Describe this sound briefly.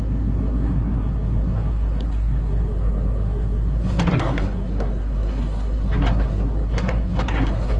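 New Holland Kobelco E50.2 mini excavator's diesel engine running steadily under hydraulic load.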